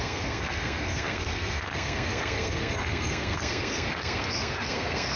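Footsteps crunching on a dirt road at a steady walking pace, a little under two steps a second. Behind them, short high chirps repeat two to three times a second over a low rumble.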